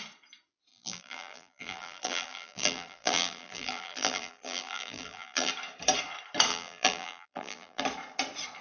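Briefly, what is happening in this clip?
Peanuts being roasted in a dry nonstick frying pan and stirred with a spatula: quick clicks and rattles of nuts against the pan and spatula.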